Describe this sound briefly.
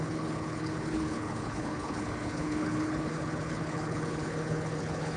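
Heavy diesel engines of earthmoving machinery running steadily at low revs, with small shifts in pitch now and then.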